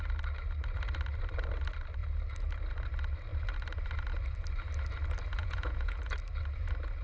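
A six-dog racing cart rolling fast over a rough trail: a steady low rumble and rattle from the wheels and frame, with many small sharp clicks and wind buffeting the microphone.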